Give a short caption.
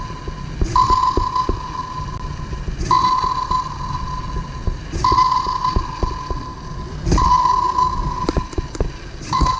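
LEGO Mindstorms EV3 TRACK3R tracked robot running.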